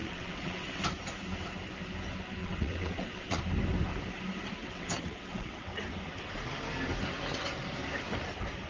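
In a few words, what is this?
engine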